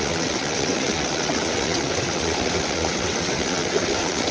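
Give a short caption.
Small, shallow stream rushing steadily over a low drop and rocks: a constant, even wash of running water.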